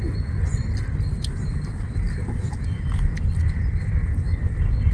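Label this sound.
chicken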